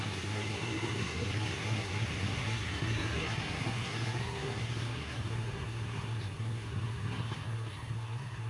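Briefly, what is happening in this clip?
Passenger train's coaches rolling away on the rails, a steady low hum under the running noise, fading steadily as the train recedes.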